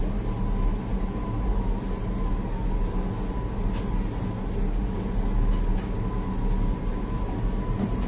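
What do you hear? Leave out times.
Bakery dough-dividing machine running steadily: a continuous low mechanical hum with a steady high whine over it and a few sharp clicks.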